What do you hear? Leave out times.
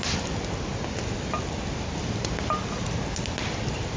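Wood campfire crackling: irregular sharp pops and snaps over a faint low hiss, a few of them louder.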